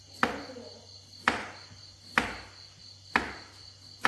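A large kitchen knife chopping through a potato onto a round wooden chopping board, five sharp chops about one a second.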